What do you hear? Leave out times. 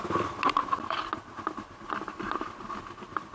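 Off-road motorcycle engine running steadily, with scattered knocks and rattles.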